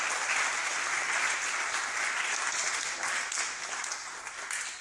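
Congregation applauding: many people clapping steadily, dying away near the end.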